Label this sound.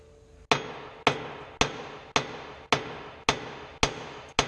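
hammer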